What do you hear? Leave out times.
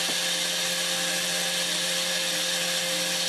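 Spindle motor of a homemade CNC router running steadily at high speed, a continuous hiss with a steady whine, as the bit cuts into a foam block.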